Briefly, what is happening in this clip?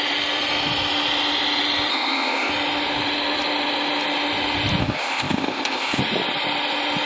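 Electric motor and hydraulic pump of a radio-controlled Volvo EC480DL model excavator, whining steadily while it digs and loads.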